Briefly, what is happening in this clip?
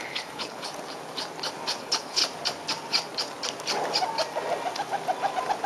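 A flock of fancy pigeons feeding on scattered grain.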